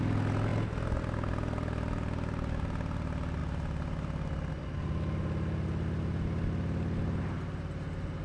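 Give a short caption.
2020 Harley-Davidson Sport Glide's Milwaukee-Eight 107 V-twin running through a Dr. Jekill & Mr. Hyde aftermarket exhaust while under way.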